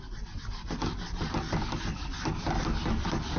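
Whiteboard eraser rubbed in rapid back-and-forth strokes across a whiteboard, wiping off marker writing.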